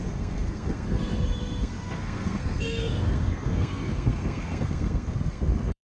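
Motor scooter riding along a road: engine and road noise with heavy wind rumble on the microphone. Short horn beeps sound just after the start, about one and a half seconds in, and about three seconds in. The sound cuts off suddenly shortly before the end.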